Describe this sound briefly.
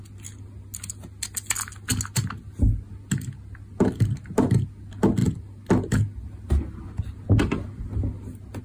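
A die-cast Tomica model car handled close to the microphone: fingers rubbing, scraping and clicking against its metal body and plastic chassis as it is pressed and turned.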